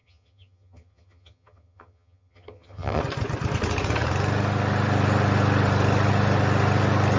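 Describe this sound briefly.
Scattered handling clicks with faint birdsong.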